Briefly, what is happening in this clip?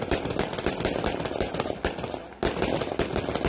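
Fireworks going off in quick, irregular succession.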